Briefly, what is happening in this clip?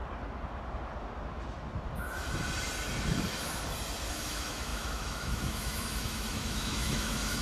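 Freight train rolling through, its steel wheels squealing on the rails.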